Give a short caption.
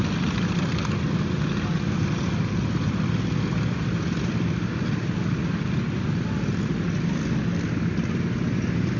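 Racing lawn mower engines running flat out as a pack circles a dirt oval.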